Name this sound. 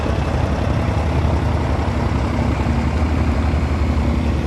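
vehicle engine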